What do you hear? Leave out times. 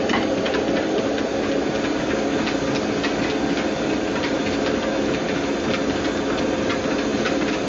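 Treadmill running with a steady hum and a regular ticking as a small dog walks on the moving belt.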